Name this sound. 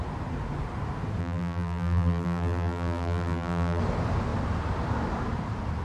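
traffic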